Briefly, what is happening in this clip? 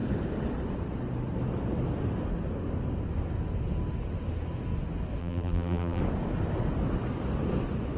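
Sea surf washing and breaking, with wind buffeting the microphone.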